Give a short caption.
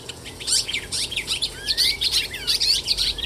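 Java sparrows chirping in quick, high, overlapping notes.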